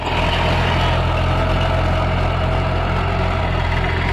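Mahindra 415 DI tractor's four-cylinder diesel engine running steadily while pulling a spring cultivator through the soil.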